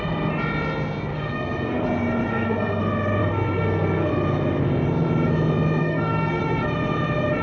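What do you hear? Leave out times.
Two-tone sirens of several German fire engines sounding together, each stepping back and forth between two pitches and out of step with one another, over steady engine and road noise.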